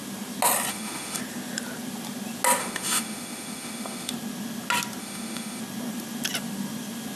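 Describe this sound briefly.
A spoon clinking against small glass verrines while thick mascarpone cream is spooned into them: five sharp clicks at irregular gaps.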